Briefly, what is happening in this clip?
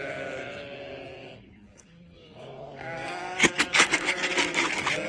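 Sheep bleating: one long, wavering bleat.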